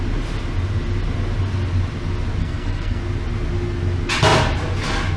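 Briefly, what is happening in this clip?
Steady low rumble from the furnace melting the bamboo salt.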